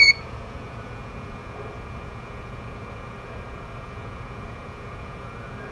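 A Black & Decker 10-amp smart battery charger gives one short, high beep just after the start as it begins its diagnostic check of a motorcycle battery, then only a faint steady background follows.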